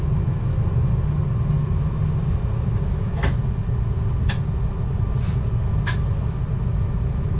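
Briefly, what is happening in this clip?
Z20500 double-deck electric train heard from the driver's cab as it accelerates.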